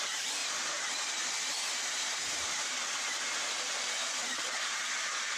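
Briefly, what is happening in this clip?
Angle grinder cutting into a steel chassis frame rail, running steadily with a steady high grinding noise.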